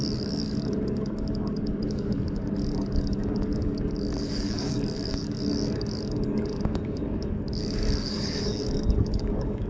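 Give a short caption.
A boat motor hums steadily throughout.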